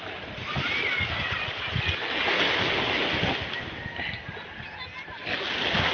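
Sea water splashing and lapping around a wooden outrigger boat in shallow water, with a few low knocks and faint voices in the background.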